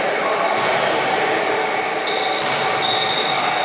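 Basketball sneakers squeaking twice on a gym court, briefly and high-pitched, about halfway through and near the end, over a steady rushing background noise in the reverberant hall.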